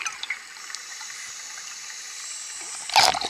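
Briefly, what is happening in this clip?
Scuba diver breathing through a regulator underwater.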